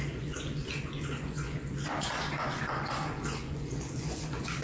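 Small dogs playing on a tile floor: scattered light clicks and scuffling over a low steady hum, with one sudden loud sound near the end.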